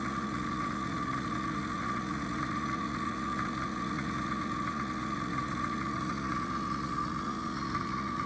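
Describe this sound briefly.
Small engine of a mini pocket-quad ATV idling steadily, with a constant high tone riding over the low engine note.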